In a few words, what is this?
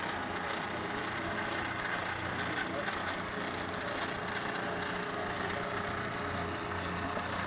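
pipe threader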